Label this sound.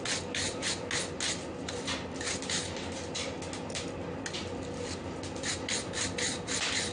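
hammer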